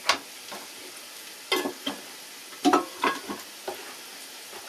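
Sliced Jerusalem artichokes frying in fat in a pan, with a steady sizzle and several sharp pops and crackles.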